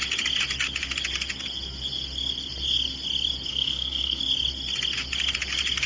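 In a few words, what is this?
cow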